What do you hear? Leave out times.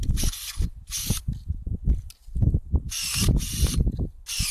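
Pellenc battery-powered electric pruning shears cutting a walnut branch into short pieces. About a dozen quick cuts come in bunches, each a brief motor whirr and blade snap, over a low rumble.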